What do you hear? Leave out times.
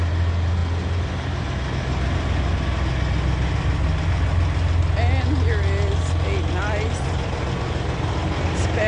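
Heavy diesel truck engine idling with a steady low drone.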